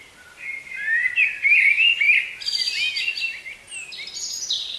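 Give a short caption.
Small birds chirping in busy runs of short, high calls.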